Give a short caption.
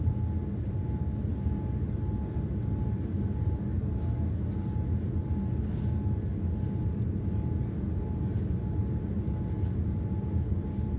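Steady cabin roar inside a Boeing 787-9 on final approach, from the engines and the airflow over the extended flaps, with a thin steady whine running through it.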